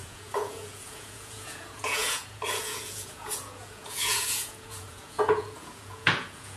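Knife blade scraping chopped apple pieces across a wooden chopping board into a bowl, in several short scrapes, followed by two sharper knocks near the end.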